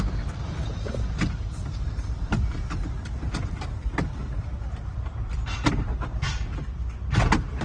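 Plastic dashboard trim clicking and knocking as it is handled and pressed into place, a run of sharp clicks about every half second with a denser cluster near the end, over a steady low rumble.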